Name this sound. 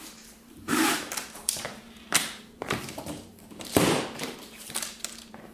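packing strap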